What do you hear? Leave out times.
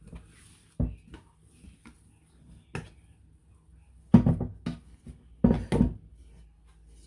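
Stainless steel Ankarsrum mixer bowl knocking against a granite counter as a plastic scraper works risen bread dough out of it: a string of separate knocks and scrapes.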